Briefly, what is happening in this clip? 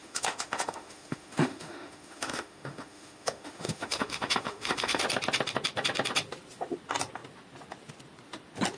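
Small metal clicks, taps and scrapes of a hex key and brake parts as the cable is fitted and clamped on a mountain bike's front V-brake.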